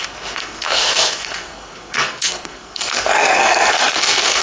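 Small clicks and knocks as a charger and its wound cable are handled and set aside. From about three seconds in comes a steady crinkling rustle of items being rummaged through.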